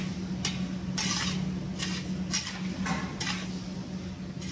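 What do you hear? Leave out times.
Pasta and vegetables sizzling in a large wok while a long metal spatula stirs and tosses them.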